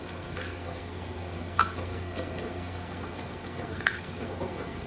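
Light metallic clicks and taps of a washer and lock nut being fitted by hand onto an engine-mount bolt, two sharper clicks about two and four seconds in, over a steady low hum.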